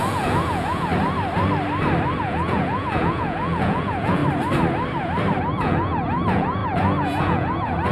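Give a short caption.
Police car sirens in a fast yelp.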